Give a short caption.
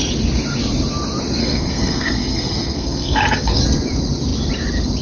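Rainbow lorikeets giving short, high-pitched screeching calls in scattered bursts, five or six of them, with quieter stretches between.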